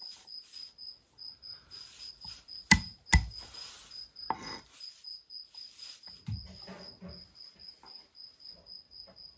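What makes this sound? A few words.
cricket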